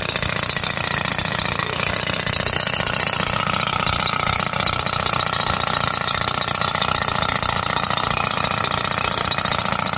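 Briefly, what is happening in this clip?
Pneumatic jackhammer hammering steadily into an asphalt road surface, driven by an air hose from a compressor.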